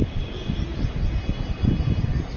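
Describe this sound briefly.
Aviary birds over a steady low rumble.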